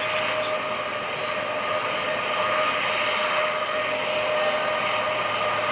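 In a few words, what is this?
jet engine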